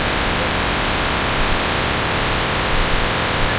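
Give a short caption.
Steady faint hiss and low hum of a desk microphone's background noise, with a few soft, low knocks now and then.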